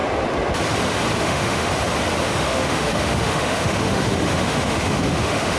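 Mountain stream rushing over boulders: a steady, even rush of white water. About half a second in, it turns brighter, with more hiss.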